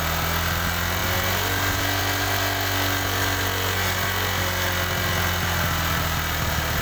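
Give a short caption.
Honda Dream Yuga motorcycle's small single-cylinder four-stroke engine idling, its speed drifting slowly up and down as the carburettor is tuned for fuel economy.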